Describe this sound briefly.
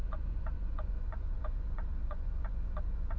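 Scania S450's 13-litre straight-six diesel idling, heard as a steady low rumble inside the cab, with the turn indicator ticking at an even pace.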